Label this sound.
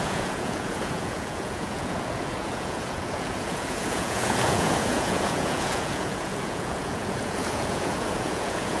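waves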